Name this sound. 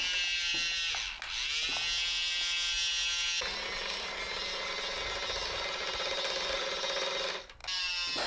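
toy crane motor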